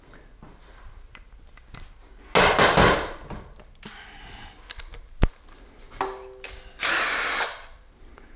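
A handheld power tool running in two short bursts, about two seconds in and again near the end, backing an ARP connecting-rod bolt out of the 454 big-block's rod. A single sharp click falls between the bursts.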